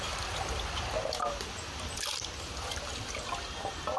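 Cut pumpkin pieces dropped by hand into a pot of water, a few short splashes with dripping in between.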